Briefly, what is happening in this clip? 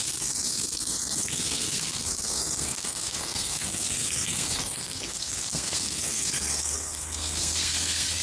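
Water sprinkled in fine streams onto the soil of a freshly sown seed bed, a steady splashing hiss.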